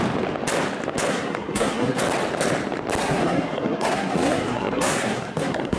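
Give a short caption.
Zena Herlat Kracherblitz firework cake firing a rapid series of aerial shots.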